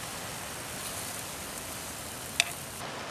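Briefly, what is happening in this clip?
Pancake batter frying in hot oil in a pan, a steady sizzle that changes abruptly at several cuts.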